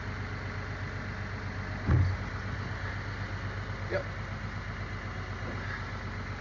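A 1984 Isuzu JCR500 school bus's engine idling steadily, with one thump about two seconds in.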